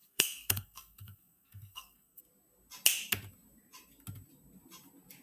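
Finger snaps: two sharp snaps about two and a half seconds apart, with a few fainter clicks between them.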